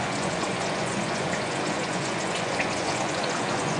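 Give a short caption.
Garlic kuzhambu, a thick tamarind gravy, simmering in a pot: a steady soft sizzle with small scattered pops. The oil has separated at the surface, the sign that the gravy is cooked.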